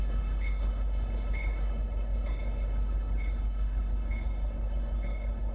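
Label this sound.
train horn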